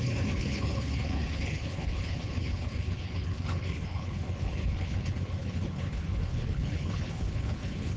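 Low, steady rumble of car engines and traffic as the cars waiting at the crossing idle and begin to pull away.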